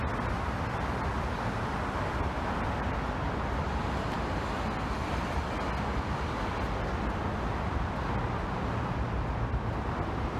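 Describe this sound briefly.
Steady road traffic noise with a low rumble.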